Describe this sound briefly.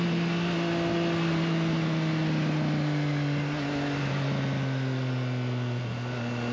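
Triumph Trident 660's inline three-cylinder engine under way.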